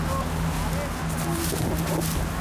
20211013 RiuBesòsCanZam Traffic Nature Humans Water Complex Chaotic
Urban Ambience Recording at Besòs River by the riverbank, opposite Can Zam, Barcelona, October 2021. Using a Zoom H-1 Recorder.
Traffic, Nature, Humans, Complex, Water, Chaotic